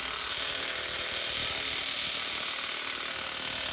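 Makita 40V cordless 3/4-inch impact wrench hammering continuously as it tightens a nut on a bolted steel beam connection, the bolt held against it with a spud wrench. The rapid impacts run steadily and without a pause.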